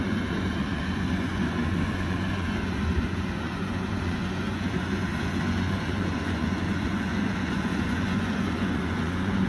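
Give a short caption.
Kubota combine harvester's diesel engine running steadily, a continuous low drone with machinery noise over it.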